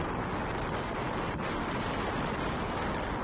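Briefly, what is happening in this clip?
Steady wind rush over the microphone, with the running noise of the road vehicle carrying it.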